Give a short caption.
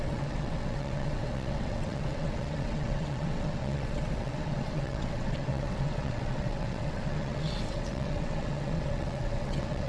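Car engine idling, a steady hum heard from inside the parked car's cabin, with a few faint clicks.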